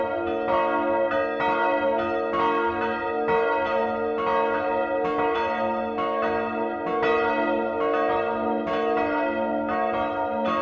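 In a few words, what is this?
church bell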